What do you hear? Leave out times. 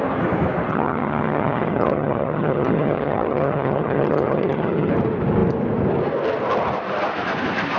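Eurofighter Typhoon's twin EJ200 turbofans as the jet passes overhead.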